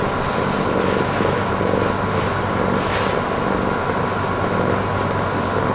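Domestic cat purring, a low steady rumble with a few faint swells in the first three seconds.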